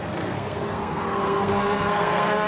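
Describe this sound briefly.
Several historic racing cars passing one after another at racing speed. Their engines climb in pitch and drop again with each gear change.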